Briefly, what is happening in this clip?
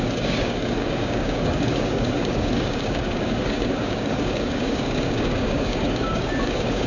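Steady road and engine noise inside a car cabin while driving on a rain-soaked road, with tyre spray hissing.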